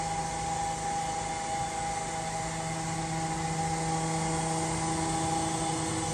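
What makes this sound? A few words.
milling machine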